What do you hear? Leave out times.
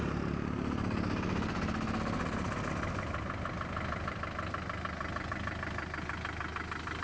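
Force Traveller ambulance's diesel engine running steadily, with a fast, even pulsing beat.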